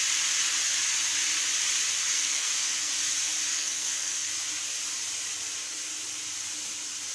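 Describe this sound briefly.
KATO E231-500 Yamanote Line model train running past on curved viaduct track.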